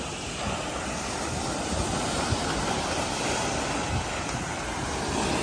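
Small sea waves breaking and washing up on a sandy beach, the surf growing louder about half a second in, with wind rumbling and buffeting on the microphone.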